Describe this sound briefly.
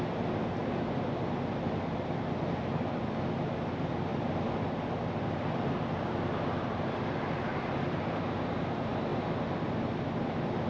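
Scania P410 truck on the move, heard inside the cab: a steady diesel engine drone under a constant rumble of tyres and road.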